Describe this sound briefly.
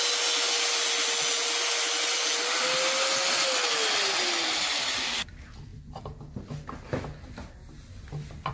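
Angle grinder cutting a piece of steel pipe to reshape a press brace.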